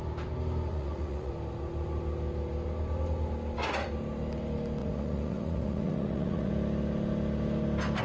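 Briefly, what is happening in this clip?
2021 Mercedes-AMG GT Black Series's twin-turbo V8 idling steadily through its quad-tip exhaust. Three short sharp clicks sound over the idle.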